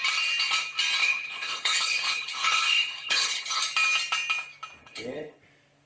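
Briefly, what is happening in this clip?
A metal fireplace tool set shaken on its stand, the hanging tools clattering and ringing against each other without a break.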